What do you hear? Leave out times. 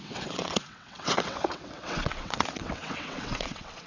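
Irregular crunching and crackling of footsteps through dry leaves and twigs, with sharp snaps scattered through.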